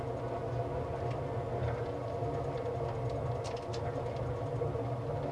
Timuran Express from Johor Bharu and Jeranut
(zoom H2, contact mic)
Johor, Malaysia